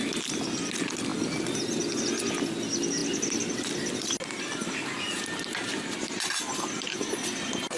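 A pot of soup boiling steadily as vegetables go in and a metal ladle stirs, with a few sharp clinks of the ladle against the pot, the loudest about two-thirds through.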